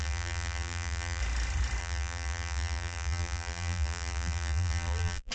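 Small electric refrigeration vacuum pump running steadily while evacuating a mini-split's refrigerant lines. It is a low, even hum that stops abruptly near the end, leaving quiet room sound.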